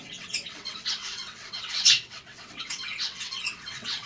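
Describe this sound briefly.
Budgerigars chattering: a steady stream of short, high chirps and squawks.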